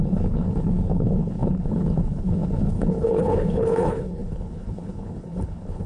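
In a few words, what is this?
car horn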